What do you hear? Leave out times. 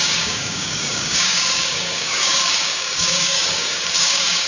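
Small 0-4-2 steam locomotive Kilrie chuffing slowly as it works along.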